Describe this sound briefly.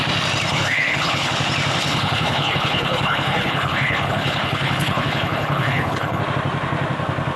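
A small engine-driven water pump running steadily with a fast, even beat, while water gushes from its outlet pipe into a pond. A few faint short chirps sound over it.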